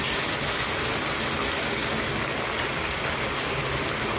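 Hot oil sizzling steadily as batter fritters fry in a pan, a continuous hiss that eases slightly about two seconds in.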